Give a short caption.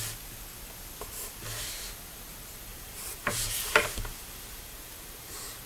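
Pencil lines being drawn on paper and a plastic set square being slid and repositioned along a wooden ruler.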